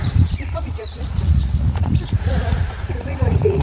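Indistinct chatter of a small group of people outdoors, over a low rumble of microphone handling as a phone camera is swung around.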